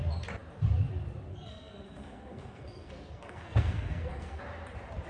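Table tennis rally: sharp clicks of the celluloid ball on bats and table, a few with a brief high ring, and heavy thuds of players' feet on the sports floor near the start, about a second in and near four seconds. Voices talk in the hall in the second half.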